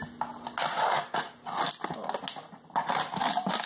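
Scissors cutting a clear plastic PET bottle: a string of irregular snips with the thin plastic crackling, starting about a second in.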